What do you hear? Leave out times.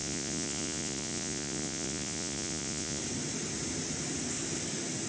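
A toilet paper and kitchen towel making machine running with a steady loud hiss and rumble.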